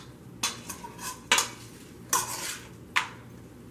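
Serving spoon and fork scraping and clinking against a stainless steel mixing bowl and ceramic plate as dressed salad is lifted out and served, with several sharp clinks about a second apart.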